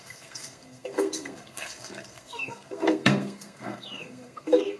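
Hands swishing tomatoes and peppers in a bowl of water and dropping them into a blender jar, with small clicks and splashes. Birds chirp in short falling whistles, and chickens cluck in short louder calls about a second in, at three seconds and near the end.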